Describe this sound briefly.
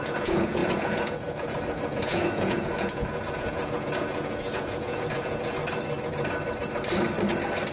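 Mechanical power press running with a steady hum.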